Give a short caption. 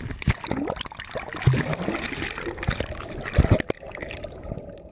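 Water gurgling and sloshing as heard through a camera held just underwater.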